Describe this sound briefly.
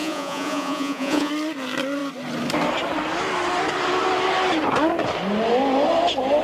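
Group B rally car engines revving hard on gravel special stages, the pitch climbing and dropping through gear changes and lifts, with tyre and gravel noise. The sound breaks off several times as different passes are cut together.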